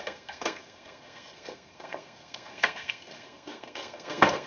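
Handling sounds of a large paper instruction booklet being pulled out against a cardboard box: a few scattered light knocks and paper rustles, the loudest near the end.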